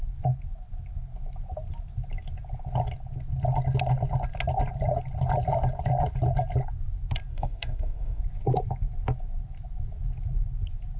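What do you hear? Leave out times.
Muffled underwater sound picked up by a submerged camera: a steady low water rumble with a faint hum and scattered sharp clicks and crackles.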